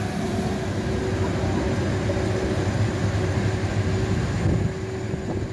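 Icon roller coaster train moving off along the track, with a steady rumble and a hum that stops about four and a half seconds in.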